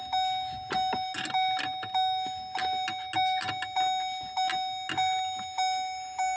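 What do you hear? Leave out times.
A car's single-note warning chime repeating steadily, with sharp metallic clicks and clinks from a spanner working on the clutch pedal bracket under the dashboard.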